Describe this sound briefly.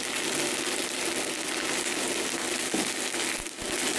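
Ribeye steak searing in a hot cast-iron skillet: a steady, dense sizzle with scattered sharp crackles and pops from the fat.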